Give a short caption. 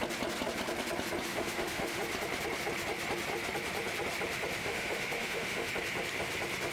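Several vintage hot-bulb stationary engines running together, their firing beats and mechanical clatter blending into one steady, fast rhythm.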